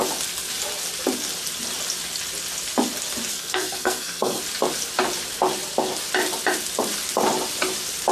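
Sliced onion and garlic sizzling in oil in a black wok, with a wooden spatula scraping and knocking against the pan as they are stirred. The strokes are few at first and come about two or three a second from about two and a half seconds in.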